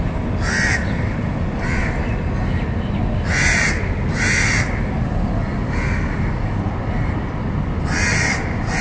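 A bird calling repeatedly: about eight short calls of under half a second each, at irregular intervals, over a steady low background rumble.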